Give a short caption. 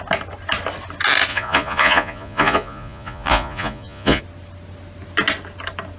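Plastic LEGO bricks being handled and pressed onto a model on a tabletop: a run of irregular sharp clicks and taps.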